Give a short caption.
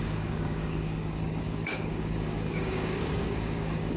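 A steady low hum of an engine or motor running.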